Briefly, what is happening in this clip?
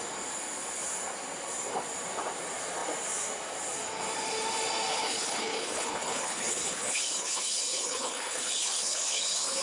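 Electric multiple-unit passenger trains running over curved track. The wheels squeal high, a motor whine glides up and down in pitch, and the noise grows louder as a unit passes close by.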